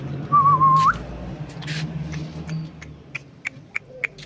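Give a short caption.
Domestic pigeons cooing in low tones while feeding.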